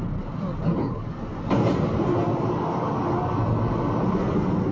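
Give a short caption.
Steady rumble of a semi truck's engine and road noise from inside the cab.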